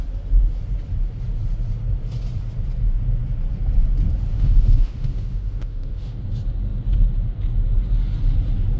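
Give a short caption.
Road and tyre rumble inside the cabin of a Ford Mustang Mach-E, an electric car, while it drives.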